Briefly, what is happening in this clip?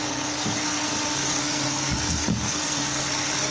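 Steady drone of textile mill machinery with a constant hum and a strong hiss.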